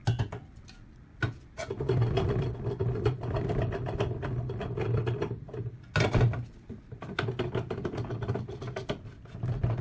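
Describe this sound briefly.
Metal clicking and rattling from a manual screen-printing press as an aluminium frame is fitted into its clamp and the clamp's hand knobs are turned.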